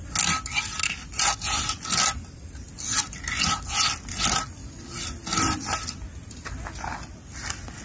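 Hilsa fish being cut with a blade: a run of short rasping, scraping strokes, about two a second for some six seconds, then a couple of fainter ones.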